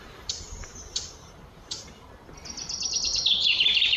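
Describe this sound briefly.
A songbird singing.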